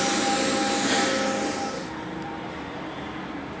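Steady mechanical whir of running lab equipment, with a faint steady whine in it; it drops to a quieter level about halfway through.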